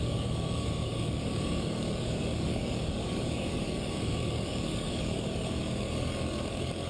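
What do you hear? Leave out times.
2012 Ducati Monster 1100 EVO's air-cooled L-twin engine running under way, mixed with heavy wind buffeting on the camera's microphone.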